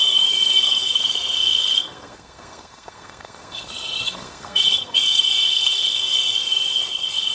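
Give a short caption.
Vehicle horn sounding in four long steady blasts.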